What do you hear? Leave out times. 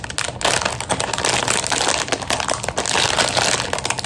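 Clear plastic packaging bag crinkling and crackling unevenly as two hands pull hard at it, trying to tear it open.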